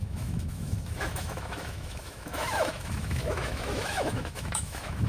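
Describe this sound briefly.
A zipper on the fabric door of an awning tent is pulled in several quick strokes, each a short rasp that rises and falls in pitch, over a steady low rumble.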